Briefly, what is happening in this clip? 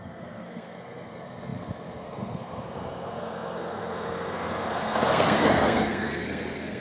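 A vehicle passing by on the road.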